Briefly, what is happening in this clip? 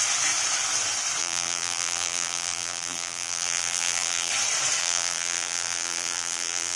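Batter-coated potato-and-carrot balls deep-frying in hot oil in a kadai: a steady sizzle.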